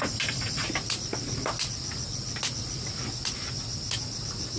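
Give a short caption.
Steady high chirring of insects.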